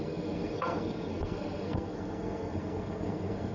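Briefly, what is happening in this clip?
Kitchen utensils clinking and knocking against metal pans and containers.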